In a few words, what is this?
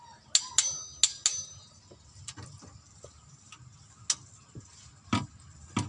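torque wrench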